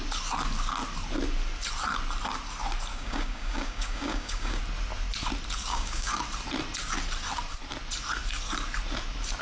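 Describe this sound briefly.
Crunching and chewing mouthfuls of crushed coloured ice.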